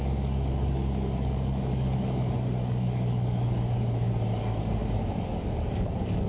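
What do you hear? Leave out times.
Cessna 150's Continental O-200 four-cylinder engine and propeller running steadily at part power while the plane rolls down the runway.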